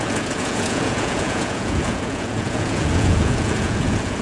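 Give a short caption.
Heavy thunderstorm rain falling steadily.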